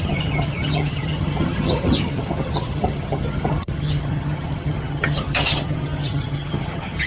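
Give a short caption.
Chickens clucking and birds calling in short, scattered calls over a steady low background, with a sharp double click.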